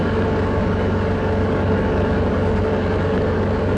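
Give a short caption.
Triumph Sprint motorcycle's three-cylinder engine running on the move, heard from a camera mounted on the bike.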